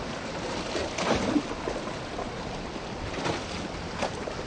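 Sea water washing steadily, with wind on the microphone and a few brief knocks.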